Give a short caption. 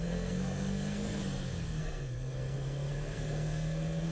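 A 1989 Chevrolet Chevette 1.6 SL's four-cylinder engine, heard from inside the cabin, pulling the car along.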